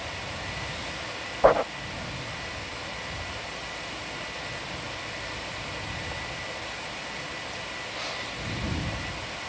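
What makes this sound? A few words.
hiss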